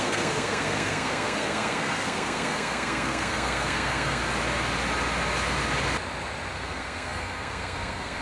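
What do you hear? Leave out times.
Steady engine and traffic noise from heavy vehicles, in several short cuts.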